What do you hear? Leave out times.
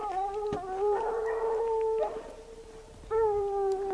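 Hound baying in two long, drawn-out howls.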